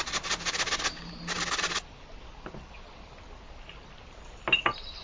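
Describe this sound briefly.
Raw potato grated on a metal box grater.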